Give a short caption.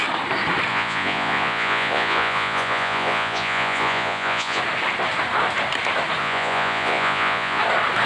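Heavy rain falling steadily, mixed with hot oil sizzling in a steel kadhai.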